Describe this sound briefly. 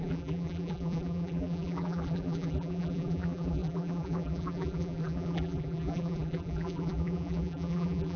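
Steady low drone of a boat engine out on the water, with water lapping and small splashes at the rocky shoreline.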